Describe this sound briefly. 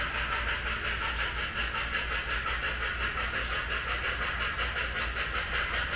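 HO-scale model steam locomotive and boxcars running across a model railroad diamond crossing, making a steady, rapidly pulsing running sound.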